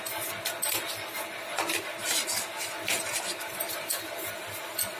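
Light clicks and taps from hands working dough balls over a steel bowl, with three sharper clicks spread through. A faint steady hum runs underneath.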